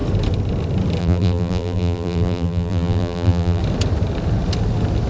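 Car driving on a rough, patched country road, heard from inside the cabin: a steady low rumble of engine and tyres, with a couple of short clicks about two thirds of the way in.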